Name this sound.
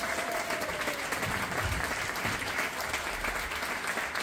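audience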